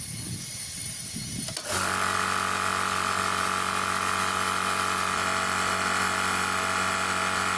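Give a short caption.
Parkside PSKO 24 B2 oil-free 'silent' air compressor running while it inflates a car tyre.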